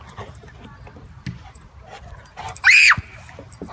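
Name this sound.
dog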